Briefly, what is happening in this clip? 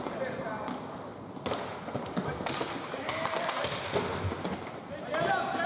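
Roller hockey play: repeated sharp clacks and thumps of sticks, puck and bodies against the boards, under voices of players and onlookers calling out.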